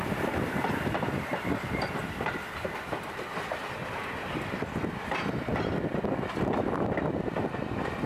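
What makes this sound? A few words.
steam train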